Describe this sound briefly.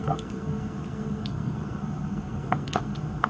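Irregular light clicks, about eight of them, as a small fingerboard tool is worked against the tiny screws on the back of a Tech Deck deck to unscrew them. A faint steady hum runs underneath.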